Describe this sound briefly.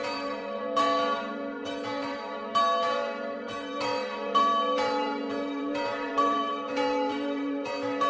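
Several swinging church bells in a wooden belfry, heard up close from inside the tower, ringing together in a continuous peal of overlapping strikes with long ringing tones.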